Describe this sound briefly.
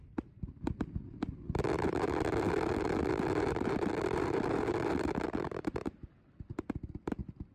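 Fireworks finale: a rapid, continuous barrage of aerial shell bursts, bang after bang overlapping.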